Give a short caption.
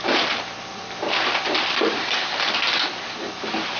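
Paper and a cardboard gift box being handled.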